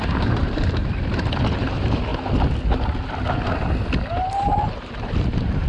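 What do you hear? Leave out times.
Wind rushing over the microphone and a steady low rumble from a mountain bike riding down a dirt trail, with a few short squeaks.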